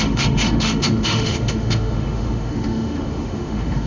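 Nut being tightened onto a ladder-mounting bolt behind a bus bumper with a ratchet wrench: quick, even clicking, about five clicks a second, that stops about two seconds in.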